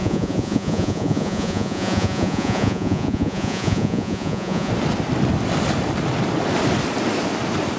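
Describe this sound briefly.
Wind buffeting the microphone in gusts, over the wash of choppy water.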